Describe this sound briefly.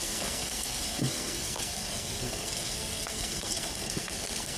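Light wind hissing through tree leaves.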